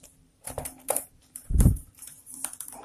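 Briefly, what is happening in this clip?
Rolled newspaper tubes crackling and creaking as they are pressed and tucked into a woven paper basket border, a quick irregular run of small crackles.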